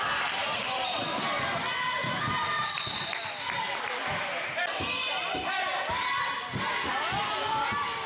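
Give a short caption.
Basketball dribbling and bouncing on a hardwood gym floor, with voices calling out throughout, echoing in a large gym.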